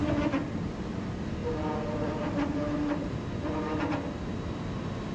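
Overhead grab crane working as its clamshell bucket closes: a steady, loud mechanical rumble with whining tones that come and go about three times.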